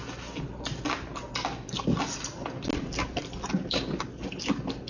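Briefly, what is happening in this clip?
Close-miked eating: two people chewing and biting food, with irregular short clicks and smacks of the mouth.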